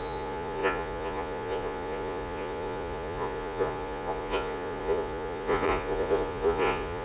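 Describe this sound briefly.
Wooden spoon stirring diced tomatoes and onion in a nonstick frying pan.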